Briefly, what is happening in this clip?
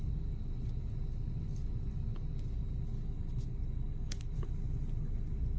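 Car driving slowly, heard from inside the cabin.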